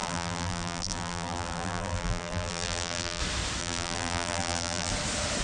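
Wind buffeting the microphone: a steady low rumble with hiss, and one faint tick about half a second in.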